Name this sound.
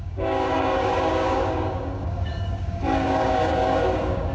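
train horn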